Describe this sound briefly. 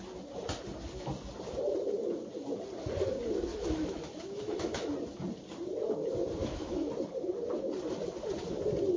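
Flock of Alföldi-Körösi tumbler pigeons cooing continuously, many coos overlapping, with a few sharp clicks.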